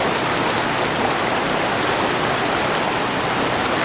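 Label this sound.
stream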